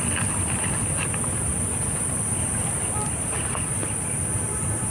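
A chorus of insects making a steady high-pitched drone, over a low rumble, with a few faint clicks.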